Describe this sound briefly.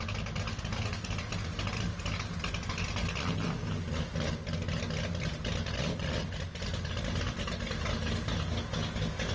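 Chevrolet ZZ572 big-block V8 in a lifted Chevy pickup, running with a loud, choppy rumble and revved now and then.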